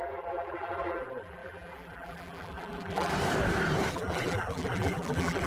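An approaching Amtrak passenger train sounds its horn, a steady chord that drops in pitch and stops about one and a half seconds in. About three seconds in, the train rushes past at speed with loud wheel and rail clatter.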